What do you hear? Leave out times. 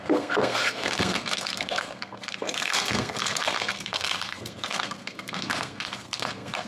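Foil trading-card pack crinkling and being torn open by hand.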